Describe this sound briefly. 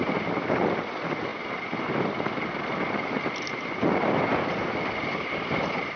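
A freight train of two red diesel locomotives hauling tank wagons crawls past at walking pace, a steady high whine over engine rumble with occasional knocks.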